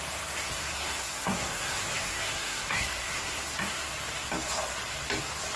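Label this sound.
frying pan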